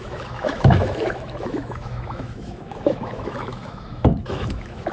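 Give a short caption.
Handling noise in a plastic fishing kayak while a hooked catfish is being fought: irregular sharp knocks and thumps of the rod and gear against the hull, about half a dozen, over low rustling.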